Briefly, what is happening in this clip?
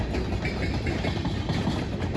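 Wheeling & Lake Erie freight train passing: the diesel locomotive's low engine hum.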